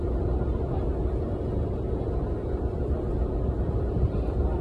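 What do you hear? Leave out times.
A river boat's engine running steadily: a constant low drone with one steady note, mixed with the rush of water and wind as the boat moves along.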